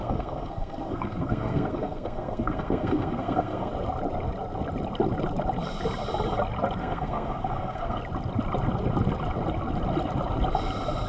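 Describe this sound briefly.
Scuba breathing through a regulator, heard underwater through a camera housing: a steady muffled rumble and gurgle of exhaled bubbles.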